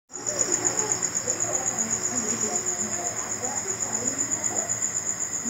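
Crickets trilling in a steady, continuous high-pitched chorus that begins a fraction of half a second in.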